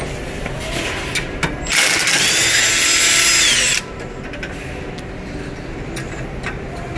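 A cordless drill with a 7/16 socket runs for about two seconds, backing out one of the long bolts that hold a checkout conveyor's back cover. Its motor whine holds a steady pitch and cuts off suddenly, and a few light clicks follow.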